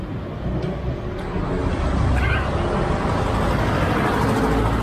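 A motor vehicle passing close by: engine rumble and road noise growing louder over the first two seconds, then holding loud.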